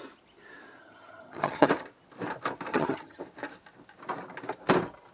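Rummaging through a plastic tackle box: lures and tackle clattering and plastic trays knocking, a run of clicks and rattles starting about one and a half seconds in, with one sharper knock near the end.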